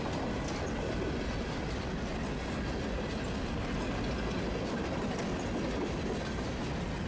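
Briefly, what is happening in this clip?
A train's cars rolling past on the rails, with steady loud wheel-on-rail noise and a faint steady high whine above it.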